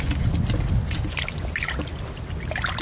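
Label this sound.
water trickle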